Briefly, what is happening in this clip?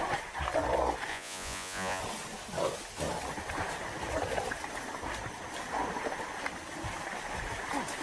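Hunting dogs barking and baying at a wild boar they have caught, amid the noisy scramble of a hunter running to them through a muddy creek bed.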